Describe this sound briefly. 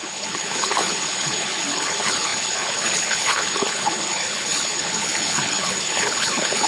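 Steady outdoor forest background: an even hiss with a thin, high-pitched steady whine over it, and a few faint short chirps.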